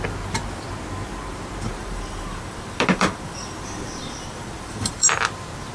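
Small metal clicks and taps as hand tools work on a brass burner valve held in pliers: a few light clicks early on, then two louder pairs of clicks about three and five seconds in.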